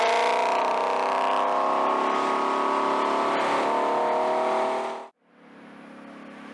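Ford Shelby GT350's 5.2-litre flat-plane-crank V8 running hard through its exhaust, its pitch easing down slightly. It cuts off abruptly about five seconds in, and a quieter engine sound then grows louder near the end.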